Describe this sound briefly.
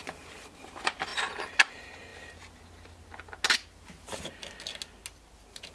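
Scattered clicks and light metallic clinks of tools and small parts being handled during a chainsaw teardown.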